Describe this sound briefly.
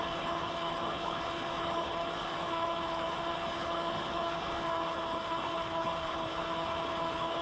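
Electric motor and propeller of a C1 Chaser 1200 mm flying wing, heard through the onboard camera, running with a steady whine at an even cruise pitch.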